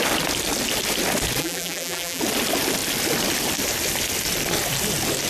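Steady fizzing crackle of melted raclette cheese bubbling in a hot sandwich-toaster pan over a charcoal grill, dotted with small ticks as a knife scrapes it out onto bread.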